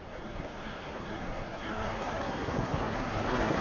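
Sea washing against a rocky shore: a steady rush of surf that swells a little near the end, with a few short, high, falling chirps over it.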